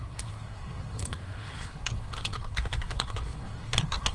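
Keystrokes on a computer keyboard: a few scattered key presses, then a quick run of typing from about halfway through.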